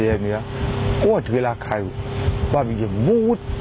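Speech in pauses and bursts over a steady low hum.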